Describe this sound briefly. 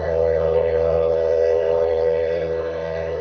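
A machine running with a steady, unchanging pitched hum.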